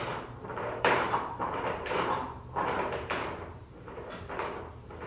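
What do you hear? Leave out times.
Kittens playing on a hard floor: irregular scuffling, scraping and light thumps of paws and bodies against the floor and a toy.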